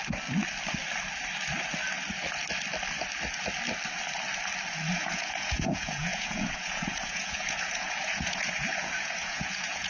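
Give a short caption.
Water sloshing and gurgling with scattered clicks and pops.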